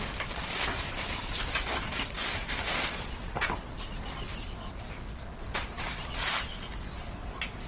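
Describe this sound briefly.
Plastic packaging rustling, with scattered light clicks and knocks as the tubular frame parts of a baby rocker are unwrapped and handled.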